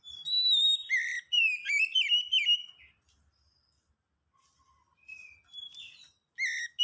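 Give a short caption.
Oriental magpie-robin (kacer) singing: five phrases of loud, rich whistled notes laced with rapid high twittering.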